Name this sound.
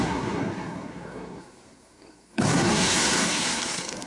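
firework shell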